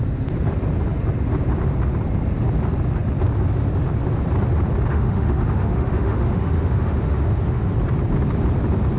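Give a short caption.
Fishing boat running at speed across the lake: heavy wind rumble on the microphone over the low drone of the engine.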